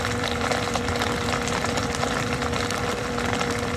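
Steady background hum with a faint, unchanging tone running through it, and no sudden sounds.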